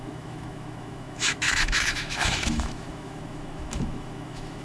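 A book page turned by hand: a rustle of paper lasting about a second and a half, followed by a couple of light ticks.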